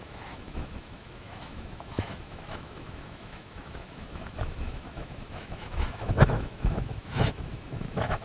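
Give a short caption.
Pastel stick rubbed and scratched across pastel paper in several short clusters of strokes, over a steady faint hiss.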